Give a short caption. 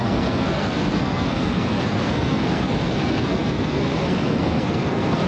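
Steady road noise of a car cruising at highway speed: a constant rumble of tyres and wind.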